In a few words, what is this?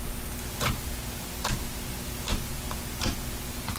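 slime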